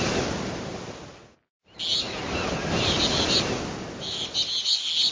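Surf washing in swells, with birds chirping in short repeated bursts over it. The sound drops out completely for a moment about one and a half seconds in, then comes back.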